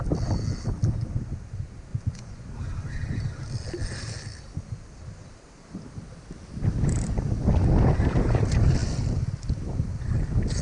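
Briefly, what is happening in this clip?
Wind buffeting the microphone in heavy low rumbling gusts: two long surges.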